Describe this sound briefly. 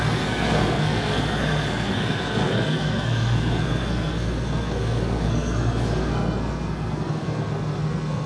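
Suspended monorail train pulling into the station.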